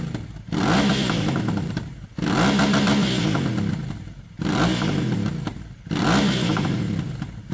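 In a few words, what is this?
motorcycle exhaust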